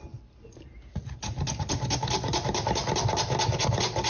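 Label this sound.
potato peeling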